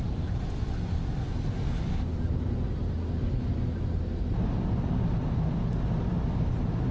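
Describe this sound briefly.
Steady low engine drone of an aircraft in flight, changing abruptly in tone a few times.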